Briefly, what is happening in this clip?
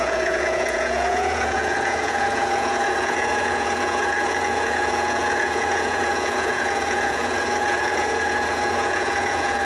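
Electric stand mixer running with its dough hook turning through flour and oil for bread dough.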